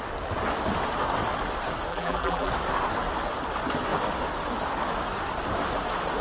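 Choppy river water lapping and splashing against a kayak and a concrete wall, with wind buffeting the microphone as a low rumble.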